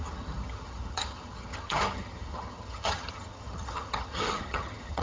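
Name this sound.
handling parts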